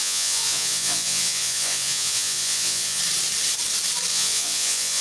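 Chopped onions sizzling in a little hot oil in a stainless steel pot, with a few light spatula taps as they are stirred.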